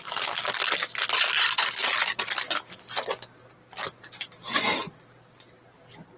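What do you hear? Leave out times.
Plastic wrap and cardboard of a 2020 Panini Playbook football-card hanger box being torn and crinkled open by hand, in repeated spells of crackling and rustling.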